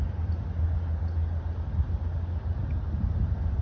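A distant diesel locomotive engine rumbles steadily as the train approaches, with faint ticks over it.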